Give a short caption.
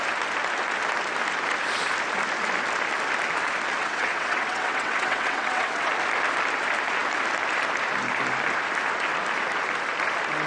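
A large audience applauding, sustained and even, with a few voices faintly heard amid the clapping.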